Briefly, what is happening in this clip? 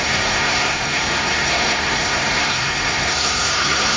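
A Yates American 30-inch Snowflake bandsaw from the late 1930s or early 1940s runs steadily while its blade cuts thin strips off an oak block.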